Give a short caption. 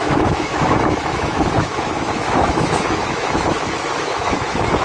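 Passenger train running at speed, heard from an open coach door: irregular knocking and clatter of the wheels over the rails, mixed with the rush of a long goods train of open wagons going by on the next track.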